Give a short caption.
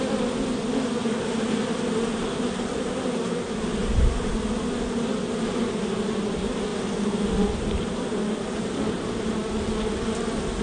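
Honeybees buzzing at a hive entrance: a steady hum of many wings.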